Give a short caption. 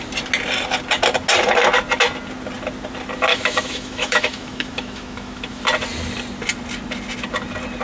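Small metal parts clicking, clinking and scraping against the steel chassis of a BSR UA15SS record changer as a part is worked back into place by hand, in several irregular bursts with pauses between them.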